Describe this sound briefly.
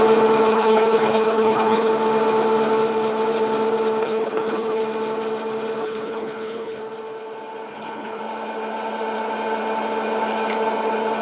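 Chairlift station machinery running.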